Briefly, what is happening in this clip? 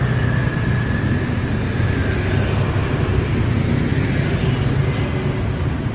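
City road traffic: cars and motorcycles passing on a multi-lane street, a steady low rumble that swells and eases as vehicles go by.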